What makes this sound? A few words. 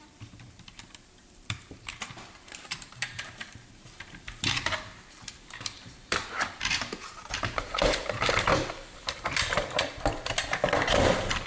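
plastic housing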